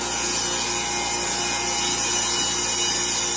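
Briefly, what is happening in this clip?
Vertical milling machine running.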